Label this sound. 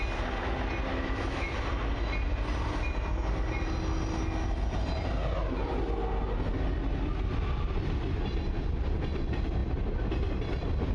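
freight train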